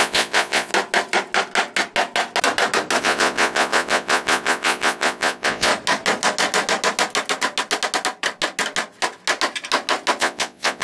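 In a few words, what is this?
hammer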